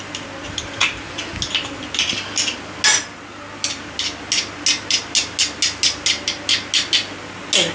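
Table knife tapping and scraping against a metal garlic press, knocking crushed garlic off it: sharp metal-on-metal clicks, one loud knock about two and a half seconds in, then a quick run of about five clicks a second for some three seconds, and one more near the end.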